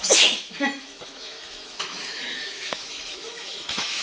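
A person sneezes once, sharply, about a third of a second in. After it comes a faint steady hiss with two light clicks.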